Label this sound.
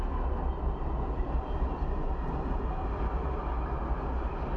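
train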